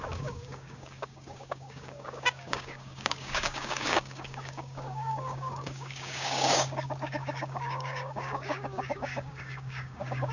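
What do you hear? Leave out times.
A flock of chickens clucking as they peck at feed, with an occasional louder call, over a steady low hum.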